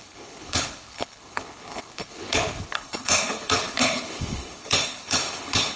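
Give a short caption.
Bare two-way light switch inserts (Busch-Jaeger 2000/6 US changeover switches) clicking as they are pressed by finger.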